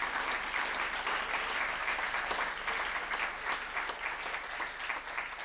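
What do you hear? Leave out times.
A seated audience in a lecture hall applauding.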